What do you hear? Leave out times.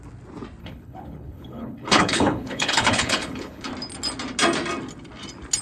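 Steel tie-down chains clanking and rattling against the sawmill's iron frame as they are unhooked, in bursts.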